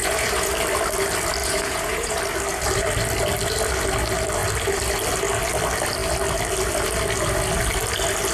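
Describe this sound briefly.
Shallow river babbling over a stony bed: a steady, unbroken rush of running water.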